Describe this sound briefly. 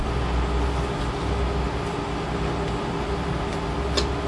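Steady hiss with a low electrical hum, the background noise of the room and recording.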